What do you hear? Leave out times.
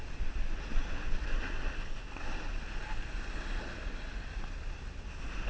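Edges scraping and hissing over packed, groomed snow as a rider slides down a ski run, swelling and fading with the turns, with wind rumbling on the microphone.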